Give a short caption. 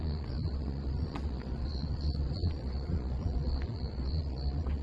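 Cicadas in the roadside trees droning steadily at a high pitch, over a low rumble of wind and handling noise from walking with the phone.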